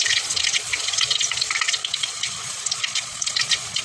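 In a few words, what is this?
frying oil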